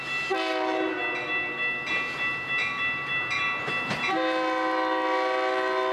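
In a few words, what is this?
train horn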